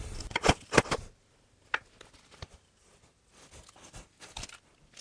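Light knocks and clatter of wooden frame slats being handled and set down on a workbench, mostly in the first second or so, followed by a few faint scattered clicks.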